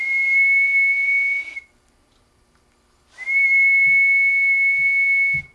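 A man whistling a steady high note twice, each about two seconds long, into a CB radio microphone. It is a whistle test that drives the transmitter to its peak output.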